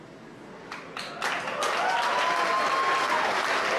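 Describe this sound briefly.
A crowd breaking into applause and cheering.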